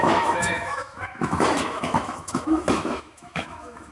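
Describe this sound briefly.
Tennis rally on an indoor hard court.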